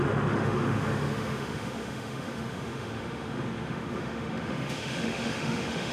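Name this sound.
tram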